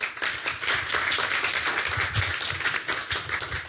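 Audience applauding: many hands clapping, starting suddenly and dying away near the end.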